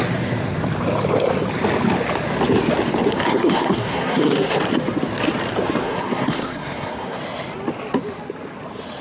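Outdoor beach ambience: wind and water noise with irregular rustling swells and a sharp click about eight seconds in, fading out near the end.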